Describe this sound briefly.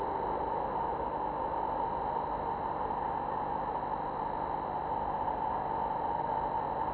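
Steady hiss with several faint, constant high-pitched whines running under it; no distinct rustles or animal calls stand out.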